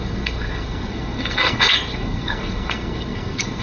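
Close-miked chewing of rambutan flesh: soft wet mouth clicks, with a louder wet smack a little under two seconds in.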